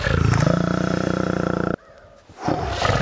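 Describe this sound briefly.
Lioness roaring.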